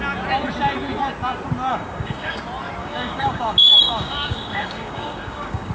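A referee's whistle blown once, a short high blast about four seconds in, for a free kick. Faint shouts from players on the pitch sound throughout.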